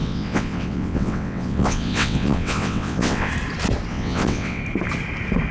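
Footsteps of a hiker walking on a dirt forest track, irregular steps about two a second, sharper and louder in the second half. A steady high-pitched whine comes in near the end.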